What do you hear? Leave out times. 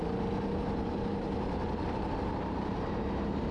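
Go-kart engine running hard, heard from onboard.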